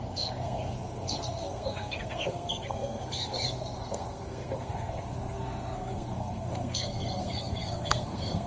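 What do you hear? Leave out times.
Wetland ambience: many birds calling and chirping over a dense, steady background chorus, with a high insect buzz that stops and starts.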